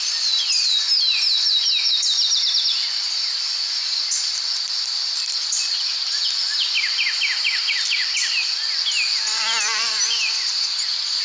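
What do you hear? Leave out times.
Summer insect chorus.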